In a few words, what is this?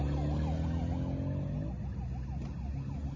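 car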